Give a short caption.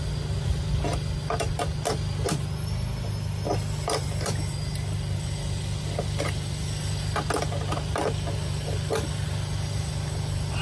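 Two spanners clicking and clinking on the bolt of a hand rivet-nut tool as it is tightened to set a rib nut in the van's sheet-metal body, with scattered sharp metallic clicks. A steady low hum runs underneath.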